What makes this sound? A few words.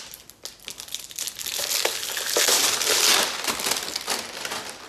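plastic wrapping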